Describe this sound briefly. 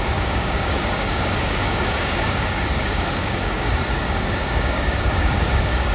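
Steady jet noise from a parked Embraer 170 regional jet at the gate: a low rumble with a faint steady high whine.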